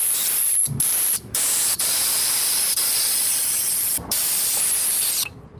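Compressed-air blow gun hissing loudly into a Honda Grand engine's oil passage to clear a blockage, with a few brief breaks in the blast and stopping shortly before the end.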